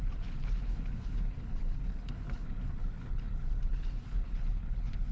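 A car driving over a rough, stony dirt road, heard from inside: a loud low rumble with frequent small knocks and rattles.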